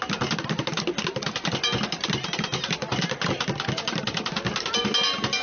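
Street drumming on plastic buckets: a fast, dense run of hits that keeps going without a break.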